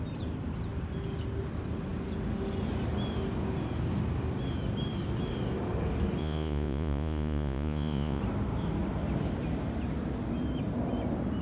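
A northern mockingbird singing short chirping phrases, several repeated alike, over a steady low rumble.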